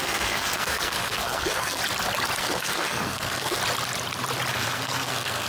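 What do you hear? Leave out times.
Small lake waves lapping and washing over a rocky, pebbly shoreline.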